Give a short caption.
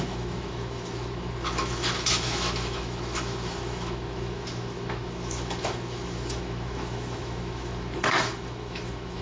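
Mukbang eating sounds: chewing and the handling of fast-food wrappers and containers, scattered clicks and crinkles over a steady low hum.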